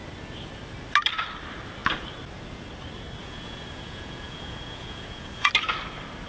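Two crisp cracks of a softball hit by a Louisville Slugger Super Z Balanced composite slowpitch softball bat, each ringing briefly, about four and a half seconds apart. A fainter knock follows soon after each hit.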